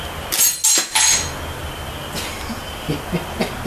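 Arc-welder transformer's high-current secondary arcing through a small metal heat sink clamped across its leads. A few sharp cracking pops in the first second and a half as the metal fuses apart, over the transformer's steady buzz.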